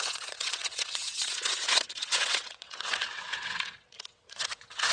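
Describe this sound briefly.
Small plastic snack bags of Fritos corn chips crinkling and tearing as they are opened and handled, in irregular rustling spells with short pauses.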